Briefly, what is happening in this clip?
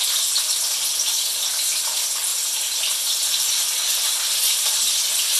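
Chicken cutlets frying in a pan of oil: a steady sizzling hiss.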